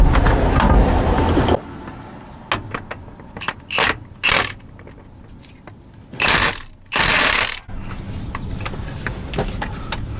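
A cordless impact wrench and its socket being fitted to the nut of a truck's transmission brake drum. A heavy knock at the start, then a few sharp metallic clinks, then two short bursts about half a second long.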